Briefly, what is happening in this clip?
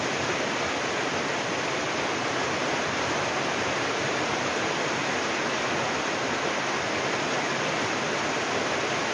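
Heavy typhoon rain pouring down steadily: a loud, even hiss with no let-up.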